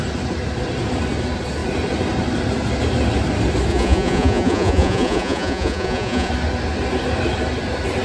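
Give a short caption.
Freight train of covered hopper cars rolling past at a crossing: a steady, continuous rumble and rattle of steel wheels on the rails.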